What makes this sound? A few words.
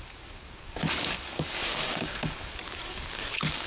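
clothing rustle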